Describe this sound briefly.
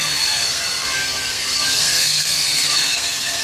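Brake disc spinning in a lathe while the cutting tool skims its braking face.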